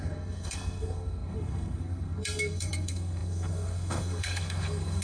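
Metal serving tongs clicking and clinking against an idli steamer and ceramic plates as idlis are served: scattered sharp clinks, with a quick cluster about two and a half seconds in. A steady low hum runs underneath.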